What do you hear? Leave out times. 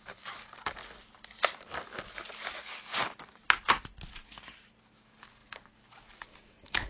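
Paper and cardboard packaging of a washi tape set being torn open and crumpled by hand.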